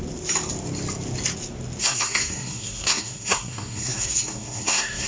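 Irregular light clicks and taps of small metal bicycle parts being handled: bolts being set by hand into a disc brake rotor on a wheel hub.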